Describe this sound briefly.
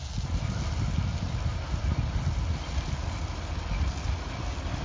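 Tractor engines running steadily under load while a destoner works the potato beds, a low engine hum under a continuous rushing rattle of soil and machinery.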